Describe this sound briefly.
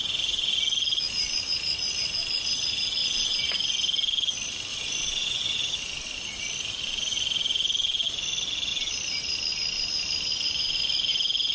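Insects chirring in the woods.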